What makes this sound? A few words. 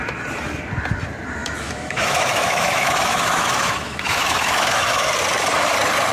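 RC car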